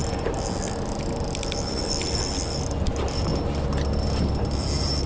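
Spinning reel being cranked as a hooked fish is reeled in, a steady mechanical whirr with a few faint ticks.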